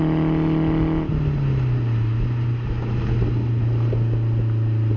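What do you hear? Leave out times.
Mazdaspeed 3's turbocharged 2.3-litre four-cylinder running through a single-exit axle-back exhaust.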